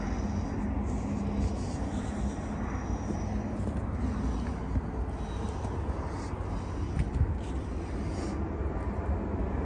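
Jet airliners taking off from a nearby runway: a steady, even rumble with no distinct events.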